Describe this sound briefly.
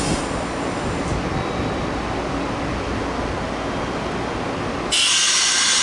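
A Nishitetsu 5000-series resistance-controlled electric train, with two bursts of air hiss.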